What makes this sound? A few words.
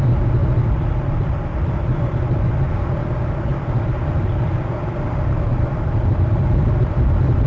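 wind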